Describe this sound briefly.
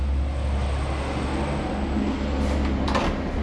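Door handle and latch clicking as a door is opened.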